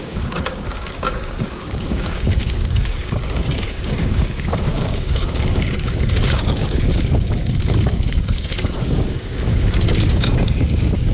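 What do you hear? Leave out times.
Mountain bike descending a dirt trail at speed.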